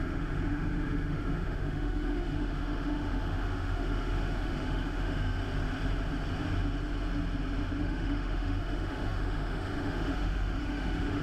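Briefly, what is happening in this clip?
Rotec R3600 nine-cylinder radial engine of a Hatz biplane running steadily in cruise flight, heard with slipstream wind rushing over the wing.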